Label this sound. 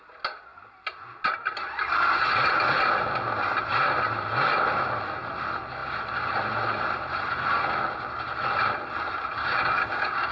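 car engine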